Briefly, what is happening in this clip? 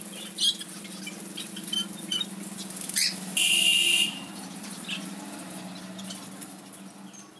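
Budgerigars and cockatiels fluttering their wings as they shift and fly about a wire aviary, with scattered sharp clicks and scratches of beaks and claws picking at raw corn cobs.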